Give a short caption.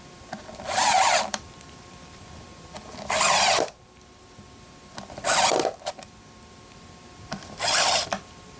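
DeWalt cordless drill driving small screws through a brass piano hinge into wood.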